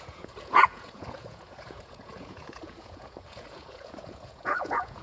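A Chihuahua yipping: one sharp yip about a second in, then two quick yips close together near the end.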